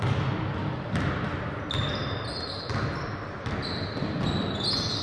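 A basketball bouncing on a hardwood gym floor: several separate thuds about a second apart, in an echoing gym. Short high squeaks come in between the thuds.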